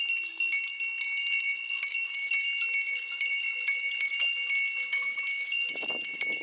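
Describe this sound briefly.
Bells on a herd of walking Kankrej cattle, ringing continuously: a steady high ringing with many small knocks as the bells swing.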